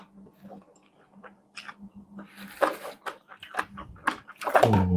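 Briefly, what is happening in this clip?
Close-up eating sounds: people biting into and chewing fried chicken and chips.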